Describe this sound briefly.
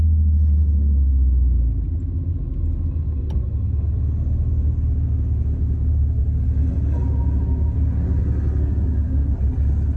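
Drift car's engine idling with a steady low rumble.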